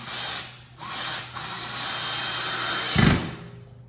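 Cordless drill driving a long screw into the back of a flat-pack kitchen drawer box. It runs in two spurts with a short break just before a second in, then stops with a heavy thump a little over three seconds in.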